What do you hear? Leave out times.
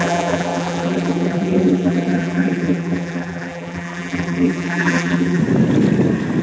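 Ski-Doo 440 snowmobile's two-stroke engine running hard as the sled skims across open water, its whine rising and falling with the throttle.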